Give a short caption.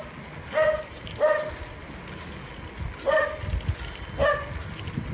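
A dog barking: seven short barks, four in quick succession.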